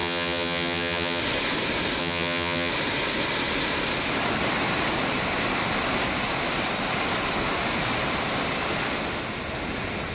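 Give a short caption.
Muddy flash-flood water from the hills rushing and churning, a steady noise of fast turbulent water.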